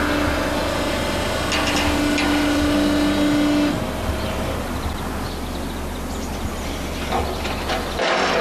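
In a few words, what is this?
semaphore signal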